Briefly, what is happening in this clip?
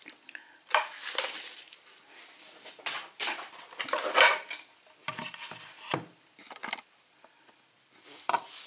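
Scattered small metallic clicks and clinks of a brass Kwikset lock cylinder being handled: lifted out of a vise, turned in the fingers and set down on a rubber mat.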